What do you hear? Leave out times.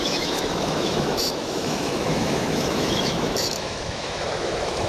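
Shimano Stradic spinning reel cranked steadily to retrieve a jig, over the steady wash of surf against the rocks, with three sharp clicks along the way.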